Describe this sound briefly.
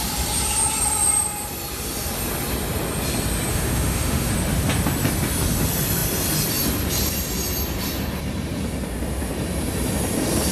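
Norfolk Southern freight train led by SD70ACe locomotives.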